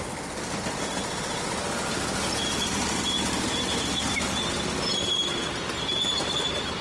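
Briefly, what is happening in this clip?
Ride-on miniature train loaded with riders passing close by on small-gauge track.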